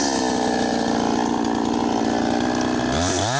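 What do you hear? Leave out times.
Two-stroke chainsaw running hard while cutting felled sengon branches.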